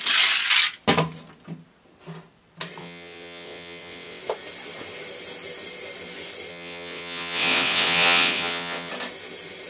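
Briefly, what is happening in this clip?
LEGO Technic ball-contraption tilt module running: a small motor hums steadily while plastic balls roll and clatter along the tilting tracks in bursts of clicks.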